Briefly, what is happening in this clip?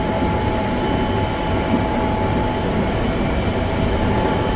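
Semboku Rapid Railway 7020 series electric train running steadily, heard from on board.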